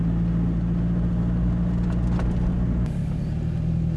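Car engine heard from inside the cabin, a steady drone at constant revs while cruising, shifting slightly about three seconds in.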